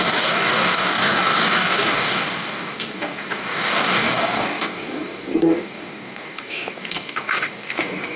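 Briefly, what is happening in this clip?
Model railway train running on its track.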